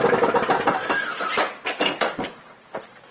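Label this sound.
snowblower engine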